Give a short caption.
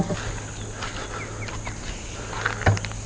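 Steady high-pitched insect chirring over a low steady hum, with a few faint knocks from the rope and bucket being handled.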